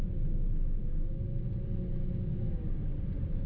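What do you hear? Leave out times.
Engine of a snow-plowing vehicle running steadily under load, with a higher whine that falls and rises in pitch now and then as the engine speed changes.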